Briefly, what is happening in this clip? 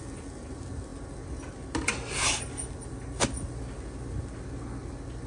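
A spatula slides under pancakes on a nonstick pan and flips them. There are two short scraping swishes and several light taps and clicks of the spatula against the pan.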